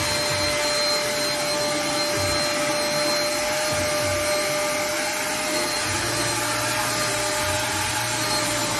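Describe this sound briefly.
Drum-type shop vacuum running steadily with a constant motor whine, its hose sucking dust and grit off a car's bare metal floor pan.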